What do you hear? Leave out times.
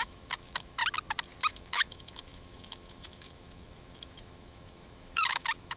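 Small plastic clicks, taps and crinkles from hands working on a laptop's underside: the bottom cover being pried off and clipped back on, and a RAM module being unpacked from its plastic packaging and fitted.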